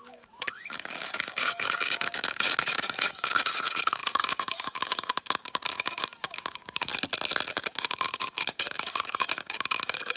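Dense, rapid crackling and clicking from a plastic marker and fingers worked right against the phone's microphone, ASMR-style. A wavering high tone runs through it.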